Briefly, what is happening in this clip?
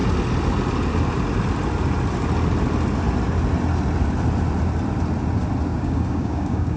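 Tractor-mounted Jasmesh 912 combine harvester on an Eicher 557 tractor, its diesel engine running steadily under load while the machine cuts and threshes standing paddy, with a deep, continuous hum.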